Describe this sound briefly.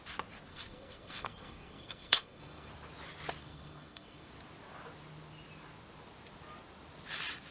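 Light sharp clicks and taps of small metal compressor parts being handled with tweezers and gloved fingers.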